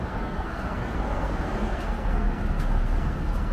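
Street traffic at a town intersection: cars driving through, a steady low rumble of engines and tyres.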